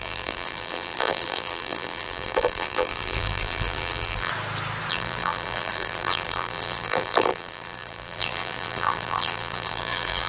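Bamboo stakes knocking and clacking as they are handled and pushed into the ground, a few sharp knocks with the loudest about six and a half seconds in, over faint birds chirping and insects buzzing.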